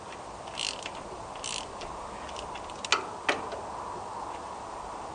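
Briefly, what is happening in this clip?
Hand tools at work: short metallic clicks and brief ratcheting bursts at irregular intervals over a steady faint hiss.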